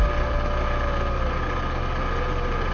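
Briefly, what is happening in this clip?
A steady mechanical hum with several constant tones.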